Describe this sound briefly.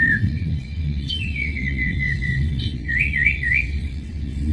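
Common iora (sirtu) whistling. It gives a stepped run of notes falling in pitch.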